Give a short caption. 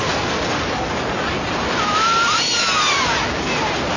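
Storm surf crashing and a strong wind blowing on the microphone in rough monsoon seas around a fishing boat: a loud, steady rush of water noise.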